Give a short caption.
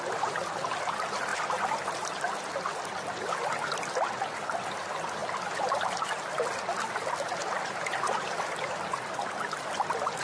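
Running water trickling steadily, like a small stream, with many tiny splashes scattered throughout.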